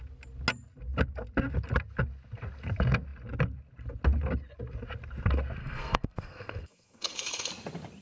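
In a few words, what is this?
boat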